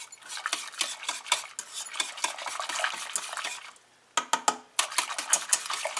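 Metal spoon stirring thick split-pea dal in a stainless steel pot, with rapid scraping and clinking against the pot's sides and bottom. It stops briefly a little past halfway, resumes, then stops about a second before the end.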